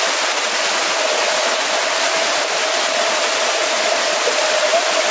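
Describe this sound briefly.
Steady wash of water noise from swimmers splashing in a pool, with a faint steady mid-pitched hum underneath.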